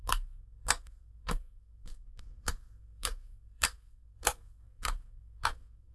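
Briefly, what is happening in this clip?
Homemade sugar slime being squeezed in the hands, giving irregular wet crackles and pops.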